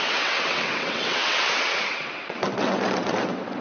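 Mascletà firecrackers going off in a dense barrage that merges into one continuous roar, then breaks into rapid separate sharp bangs about two and a half seconds in.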